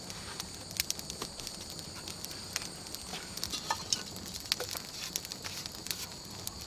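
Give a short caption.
Open fire of dry grass and sticks crackling, with scattered sharp pops, over a steady high-pitched trill of night insects.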